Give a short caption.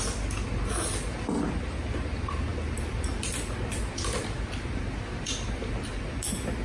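Chopsticks tapping and clinking against a ceramic bowl and a hotpot during eating: a string of irregular light clicks.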